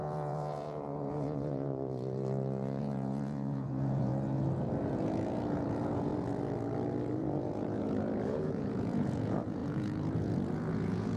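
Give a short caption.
Racing motorcycle engine on a beach sand track, its note rising and falling as the rider accelerates and backs off around the course.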